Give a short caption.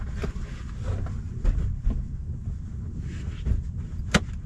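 Van bed cushions and panels being lifted, shifted and set down: a series of knocks and soft thumps.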